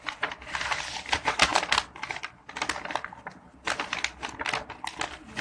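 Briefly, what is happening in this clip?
Gift wrapping paper crinkling and crackling as fingers pick at its edge and tape to open it.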